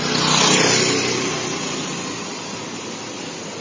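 A passing motor vehicle's engine rises to its loudest about a second in and then fades away, over the steady hiss of welding on a motorcycle's footrest bolt.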